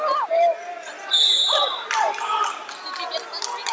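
Men shouting over the murmur of a large wrestling hall, with one short, high whistle blast about one and a half seconds in.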